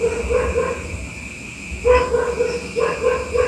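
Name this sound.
animal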